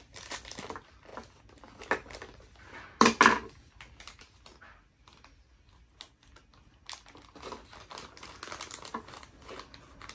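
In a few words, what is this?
plastic bag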